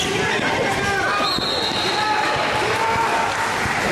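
A basketball dribbled on an indoor court, its bounces sharpest in the first second, under the voices of players and spectators. A short, steady high-pitched tone sounds about one and a half seconds in.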